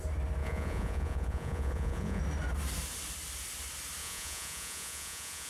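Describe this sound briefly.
Steam locomotive venting steam.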